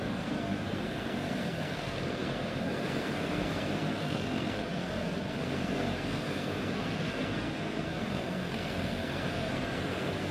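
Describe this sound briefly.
Several clone-class racing karts' small single-cylinder four-stroke engines running hard together in a heat race, a steady overlapping engine drone, heard inside an indoor arena.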